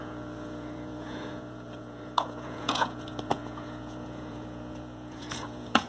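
Steady electrical hum of running aquarium equipment, with a few light clicks and taps scattered through.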